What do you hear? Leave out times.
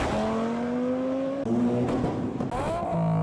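Modified cars and supercars accelerating hard one after another, their engines revving up in rising pitch and dropping back at each gear change, with several loud bursts of exhaust or tyre noise.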